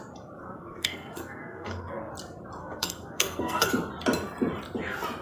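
Metal spoon clicking and scraping in a ceramic bowl of rice porridge, mixed with mouth sounds of eating: a string of small clicks, coming more often in the second half.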